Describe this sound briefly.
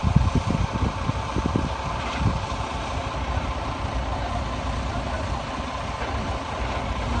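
Diesel engines of heavy construction machinery, a tracked excavator and trucks, running steadily with a constant whine.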